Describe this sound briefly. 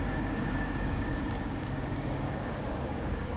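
2005 BMW 745Li's 4.4-litre V8 car on the move: steady engine and road noise.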